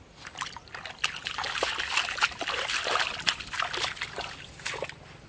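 Sloshing and splashing in shallow muddy water, with many quick wet slaps and drips, from a boy wading through the puddle while handling a freshly caught fish; it dies down near the end.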